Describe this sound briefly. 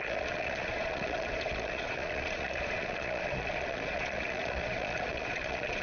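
Underwater ambience picked up by a submerged camera: a steady muffled hiss and hum.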